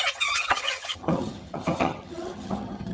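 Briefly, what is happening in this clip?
Handling and workshop noises from an axe on a wooden workbench: irregular clinks, knocks and rubbing.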